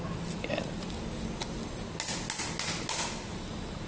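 Four quick, sharp taps about a third of a second apart: a hand patting a hook-and-loop sanding disc onto the backing pad of a Makita random orbital sander to make it grip.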